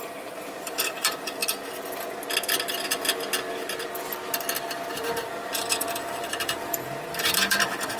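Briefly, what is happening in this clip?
Scattered small clicks, scrapes and taps of metal parts being handled as a bandsaw's fence guide rail is fitted along the table edge and fastened with wing nuts.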